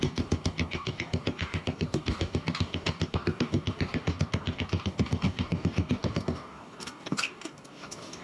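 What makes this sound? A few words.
hammer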